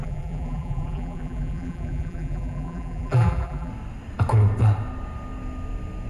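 Horror sound-design ambience: a steady low drone, a sudden loud hit with a falling sweep a little after three seconds, two or three shorter low thuds just after four seconds, then a steady high tone.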